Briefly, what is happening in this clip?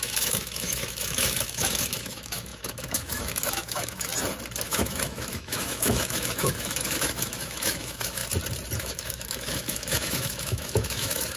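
Clear plastic bag of model-kit sprues crinkling and rustling as it is opened and handled, with small light clicks throughout.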